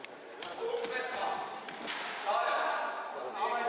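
Shouting voices of coaches and spectators ringing in a large sports hall, with a few sharp knocks and thuds in the first two seconds as the wrestlers grapple and go down onto the mat.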